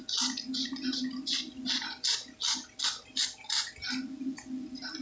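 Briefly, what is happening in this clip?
A cat lapping yogurt from a small plastic cup.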